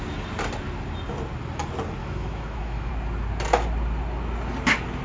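Aluminium pot lids clinking against the pots as a lid is lifted off a stack: four short metallic clinks, the loudest a little past halfway, over a steady low hum.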